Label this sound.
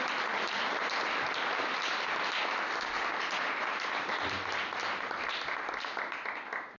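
applause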